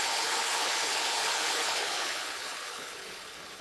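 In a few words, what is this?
hammer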